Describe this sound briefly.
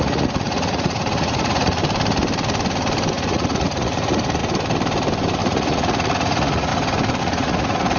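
Engine of a wooden motorboat running steadily under way, with wind and water noise.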